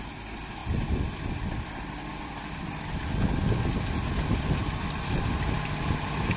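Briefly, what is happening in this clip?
Kubota MU5501 tractor's four-cylinder diesel engine running steadily under load as it drags a rotary tiller through deep paddy mud, with several louder rushes of noise coming and going.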